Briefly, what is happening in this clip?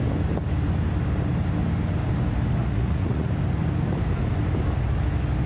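Horseshoe Falls at Niagara.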